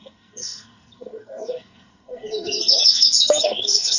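Birds chirping, heard over an online video call, with a quick run of repeated high chirps in the second half.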